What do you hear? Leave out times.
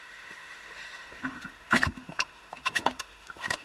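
Water splashing and sloshing around a camera held at the surface of a swimming pool.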